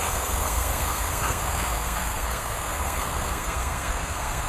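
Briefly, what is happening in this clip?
Garden hose jet spraying water across a lawn, a steady hiss, with wind rumbling on the microphone. Short faint chirps and a few sharp clicks are scattered through it.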